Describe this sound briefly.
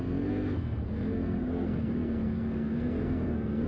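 ATV engine revving up and down under throttle.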